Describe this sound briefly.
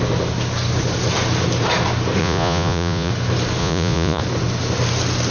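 A steady low hum, with a few faint short clicks scattered through it.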